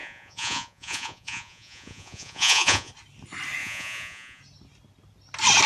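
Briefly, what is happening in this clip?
Handling noise: a few sharp clicks and knocks and several short rustling, breath-like hisses, with quiet gaps between them.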